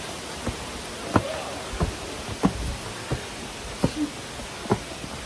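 Footsteps climbing stone stairs, one step about every two-thirds of a second, over a steady background hiss.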